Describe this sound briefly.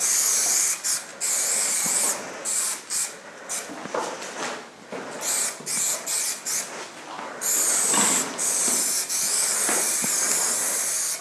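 Aerosol spray-paint cans hissing in repeated bursts as graffiti is sprayed.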